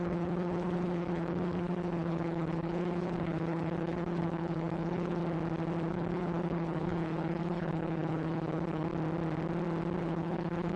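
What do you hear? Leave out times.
Quadcopter's brushless motors and propellers running steadily in flight, heard from the camera on board.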